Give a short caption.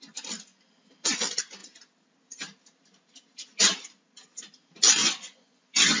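A plastic zip tie being pulled tight through its ratchet head in several short zips, with light clicks and rustling between them.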